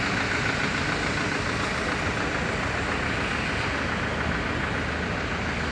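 Steady rumble of a truck's engine idling, with no change in speed.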